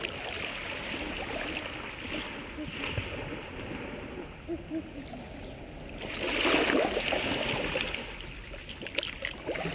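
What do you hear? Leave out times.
Small waves lapping and washing up onto a sandy shore.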